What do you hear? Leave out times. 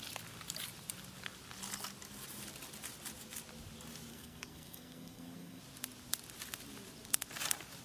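Small fire of dry twigs and grass crackling, with dry sticks being laid and shifted on it by hand.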